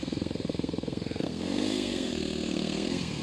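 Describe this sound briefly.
TM 300 enduro motorcycle engine being ridden hard over a dirt enduro track.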